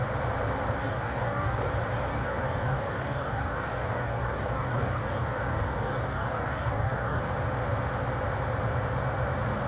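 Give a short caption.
Steady low rumble of heavy diesel trucks running, with no break or rhythm change.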